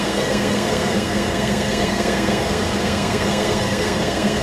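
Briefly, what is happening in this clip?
Steady background noise: an even hiss with a constant low hum, unchanging throughout.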